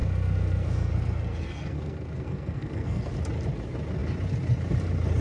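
Engine and road noise of a car heard from inside the cabin while driving: a steady low drone that eases off for a couple of seconds in the middle and builds again near the end, with one short knock.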